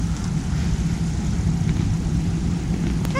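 A domestic tabby cat gives one short meow about three seconds in, its pitch steady and then dropping at the end, over a steady low rumble.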